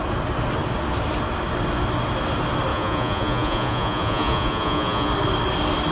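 Prague metro line C train running in the tunnel, heard from inside the car: a steady rumble and rush of wheels on rails. A high, steady whine grows stronger from about two seconds in, over a faint click or two near the start.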